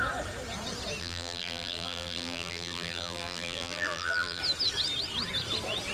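Small birds chirping and singing in short repeated notes, with a quick run of high chirps about four seconds in, over faint distant voices.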